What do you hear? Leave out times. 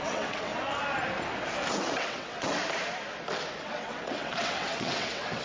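Irregular sharp blows of weapons striking shields and armor in armored sword-and-shield combat, echoing in a large hall, over a bed of background chatter.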